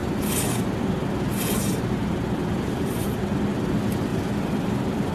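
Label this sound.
noodle slurping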